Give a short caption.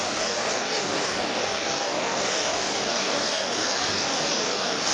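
Ambience of a large, busy exhibition hall: a loud, steady, even wash of noise in which distant voices blend together.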